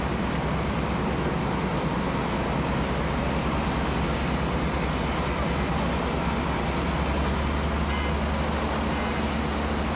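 Fire apparatus diesel engines running steadily at a working fire scene, a constant low drone under a dense, steady rushing noise. The low drone grows a little stronger about six and a half seconds in.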